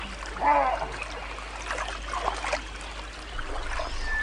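Water sloshing and trickling as monkeys wade through shallow water. A short pitched animal call is heard under a second in, and a thin whistle near the end.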